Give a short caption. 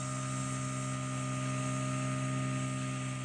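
Gaui X3 electric RC helicopter flying: the steady hum of its rotor and electric motor at a constant pitch.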